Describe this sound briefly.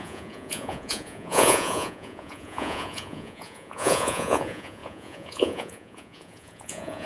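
Close-up eating sounds of dahi pakhala (fermented water rice in curd) eaten by hand: rice squishing as fingers mix it in a steel bowl, with chewing. The sounds come in an irregular run of short noises, a few of them louder.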